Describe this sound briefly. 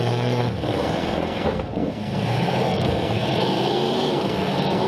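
Demolition derby car engine running loud through open exhaust pipes poking up through the hood, revving up and down over and over as it works in the arena.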